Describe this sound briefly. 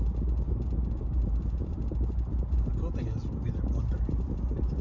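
Cabin noise of a car driving on a highway: a steady low rumble of engine and tyre noise on the road.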